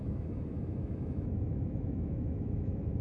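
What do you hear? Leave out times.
Cabin noise of an Airbus A319 on approach, heard from a window seat beside the wing: the engines and the airflow past the fuselage make a steady low drone.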